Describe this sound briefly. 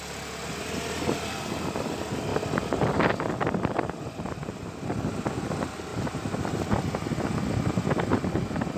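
Motorcycle riding at highway speed.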